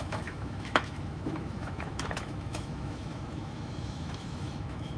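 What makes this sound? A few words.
room tone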